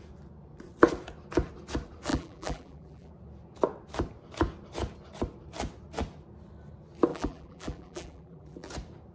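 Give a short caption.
Kitchen knife chopping an onion on a cutting board.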